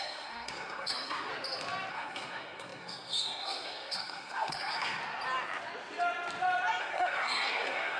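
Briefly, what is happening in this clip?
Basketball game in a gymnasium: a ball being dribbled on a hardwood court, with short sharp bounces, over a constant mix of spectators' and players' voices echoing in the large hall.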